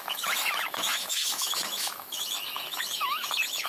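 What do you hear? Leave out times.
A flock of budgerigars pecking and husking seed in a plastic feed dish: a dense, irregular clatter of small beak clicks and seed rustle, mixed with short budgie chirps.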